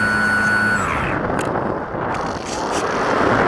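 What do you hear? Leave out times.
RC model plane's electric motor and propeller whining at a steady pitch.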